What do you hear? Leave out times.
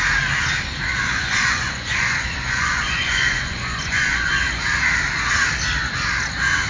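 House crows cawing, many short calls overlapping almost without a break, over a steady low rumble of background noise.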